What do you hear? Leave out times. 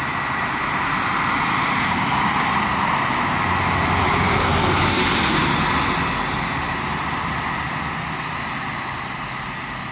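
A road vehicle driving past close by.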